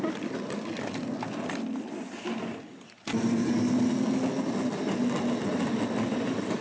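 Wheels of a child's ride-on twist car rumbling steadily as it rolls over the ground; the sound drops away briefly about three seconds in, then comes back.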